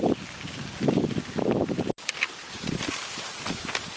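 Rustling and handling noise from a handheld camera, in uneven bursts. It breaks off in a sudden dropout about two seconds in, then goes on as scattered light clicks and knocks.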